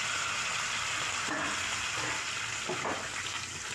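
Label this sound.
frying oil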